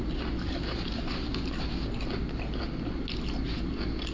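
Close-miked chewing of crispy battered fried food, with small scattered crunches.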